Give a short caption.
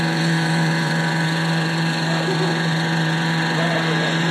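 Kenworth logging truck's diesel engine running at a steady speed while its self-loader crane works, a hum with a strong, even pitch.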